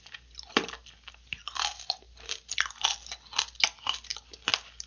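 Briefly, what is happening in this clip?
A macaron coated in a hard sugar-candy tanghulu shell being bitten and chewed: many sharp crunches as the candy shell cracks between the teeth.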